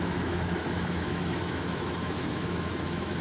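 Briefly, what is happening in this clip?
Kubota DC-105X rice combine harvester working in the crop: its diesel engine and threshing machinery run with a steady, loud drone.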